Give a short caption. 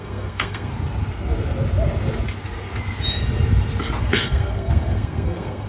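Low rumble of handling and wind noise on the camera microphone, with scattered light clicks, as a tripod tribrach is adjusted by hand to centre its level bubble.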